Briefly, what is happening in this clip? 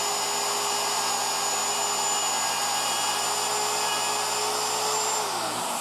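A Porter-Cable router running at full speed with a steady high whine, its bit cutting a radius profile into a wooden sanding drum as the router is slid along it.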